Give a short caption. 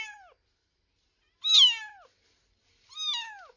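A young kitten mewing over and over.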